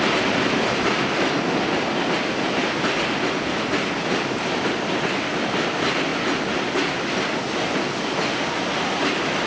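Elevated subway train running on the steel el structure overhead: steady rail noise with wheel clatter.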